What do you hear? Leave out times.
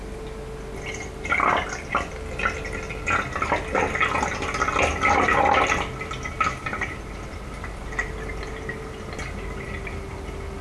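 Water dripping and splashing from an upside-down bottle into a glass jar onto a shungite pyramid.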